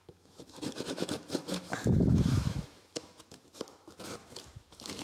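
A knife slicing through the packing tape on a cardboard box, with small clicks and scrapes of the blade and the box being handled. The loudest is one scraping rip lasting about a second, about one and a half seconds in.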